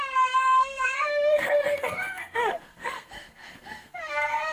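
A young child crying: a long, high-pitched, drawn-out wail, then broken sobs about two seconds in, then another long wail starting near the end.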